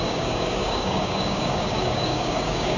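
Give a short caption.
Paper-cup glue coating machine running steadily: an even mechanical rush and hum from its rollers and chain drives, with a thin steady high whine.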